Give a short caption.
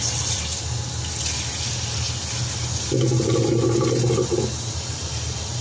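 Tap water running and splashing into a stainless steel pot in a steel kitchen sink as hands rinse soaked spiny sea cucumbers, changing their soaking water.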